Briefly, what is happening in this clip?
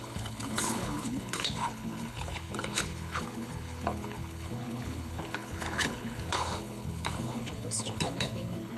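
Pressure-cooked beef back ribs being added to a pot of sautéing onion, garlic and tomato and stirred with a spatula: oil sizzling steadily under repeated knocks and scrapes.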